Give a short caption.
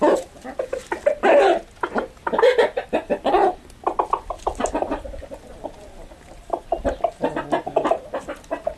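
Chickens clucking.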